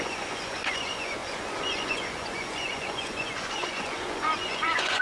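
African wild dogs twittering while feeding on a kill: many short, high chirping calls scattered through, bunching into a louder flurry near the end.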